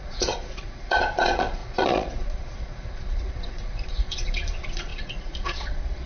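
A few sharp knocks and clinks with a short ring, as of a metal pot and knife being handled, then from about three and a half seconds in light splashing and dripping of water as a mushroom is washed in an aluminium pot.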